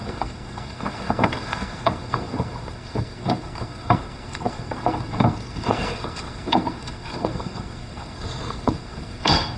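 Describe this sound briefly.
Irregular metal clicks and knocks as the drive chain and sprocket gears are fitted together onto their shafts in a snowmobile's chain case.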